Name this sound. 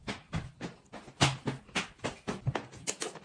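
footsteps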